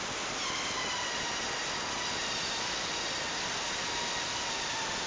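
Loud, steady hiss of compressed air escaping from a workshop air hose. A faint whistle joins it about half a second in and slowly falls in pitch.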